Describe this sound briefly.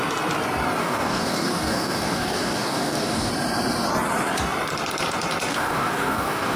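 A handheld gas blowtorch burning with a steady noise while an aerosol can of weld-through primer is shaken.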